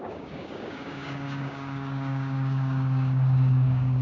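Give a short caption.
Cessna 208B Grand Caravan's PT6A turboprop at takeoff power.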